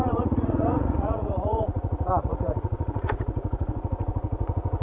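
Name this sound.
motorcycle engine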